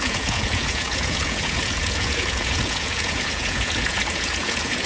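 Steady rush of running or pouring water, with a low rumble underneath.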